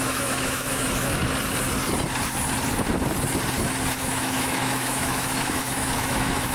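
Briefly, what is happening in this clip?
Agronic MR 1210 round baler-wrapper running steadily, driven from its tractor, as it wraps a round silage bale in stretch film; a continuous machine hum at a constant pitch.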